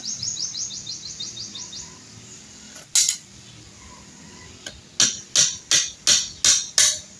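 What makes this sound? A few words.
knife on bamboo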